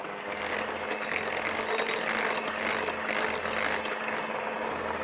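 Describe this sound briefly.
Electric hand mixer running with its beaters in a glass bowl, whisking whipped cream and beaten egg whites into a cheesecake filling.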